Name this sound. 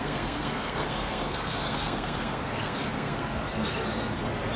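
bird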